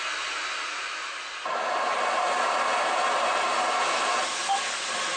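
Steam locomotive No. 825, a Southern Railway S15 4-6-0, hissing steadily as steam blows from its open cylinder drain cocks. The hiss jumps louder about one and a half seconds in.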